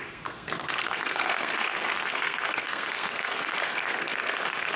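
Crowd applauding: a first couple of claps, then the whole crowd joins in under a second later and keeps clapping steadily. The applause breaks a long silence held for the victims of an attack.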